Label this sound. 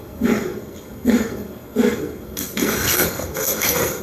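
cat toy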